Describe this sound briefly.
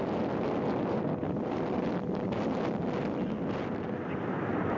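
Airbus A340 jet engines on the runway: a long, loud rumble of engine noise with wind buffeting the microphone as the four-engine airliner lands and rolls out.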